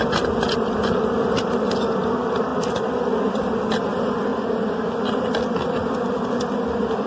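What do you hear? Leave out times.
A swarm of wild honeybees buzzing around their exposed wax combs, a steady low hum.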